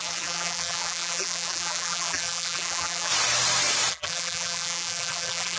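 Chopped tomatoes sizzling in hot mustard oil with frying onions in a steel kadhai, stirred with a steel spoon, with a few faint clinks. The sound cuts out for a split second about four seconds in.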